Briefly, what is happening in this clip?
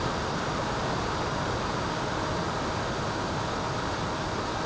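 Onboard sound of an FPV Penguin RC plane in flight: a steady rush of wind over the airframe with the even hum of its electric motor and propeller, unchanging throughout.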